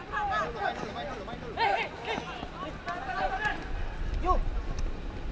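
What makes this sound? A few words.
shouting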